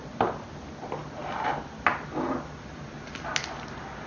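Small objects being handled and set down on a tabletop: a few light taps, about four spread over the few seconds, mixed with brief soft rustling.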